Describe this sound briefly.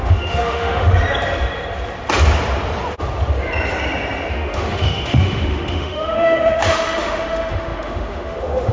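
Badminton rally: sharp cracks of rackets striking the shuttlecock at irregular intervals, with dull thuds of players' feet on the court, echoing in a large hall.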